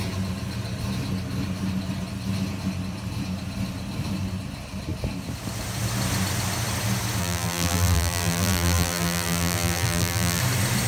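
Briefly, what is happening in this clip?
1970 Pontiac GTO Judge's V8 idling steadily, a low even rumble from the dual exhaust.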